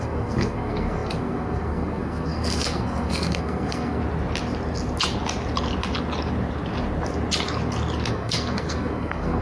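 A person biting into and chewing fresh, juicy strawberries close to the microphone, with a few sharp, wet clicks.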